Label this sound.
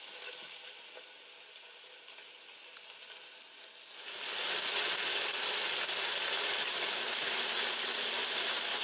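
frying fish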